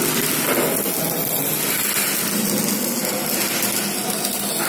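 Stick arc welding on steel: the electrode arc gives a steady crackling sizzle.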